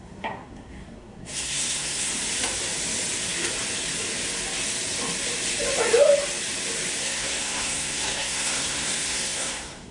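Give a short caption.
Water running from a tap in a small bathroom as a steady hiss.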